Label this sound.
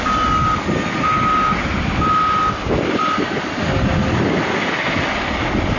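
reversing alarm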